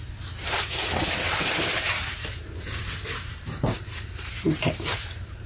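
Soft rustling of a paper towel being handled and rubbed on a table, swelling and fading over a couple of seconds, followed by a few light taps of small items set down.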